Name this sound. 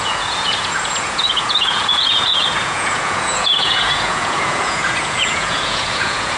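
vehicle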